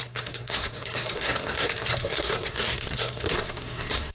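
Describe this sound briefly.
Clear plastic packaging bag crinkling and crackling as it is snipped with scissors and pulled off a large toy car.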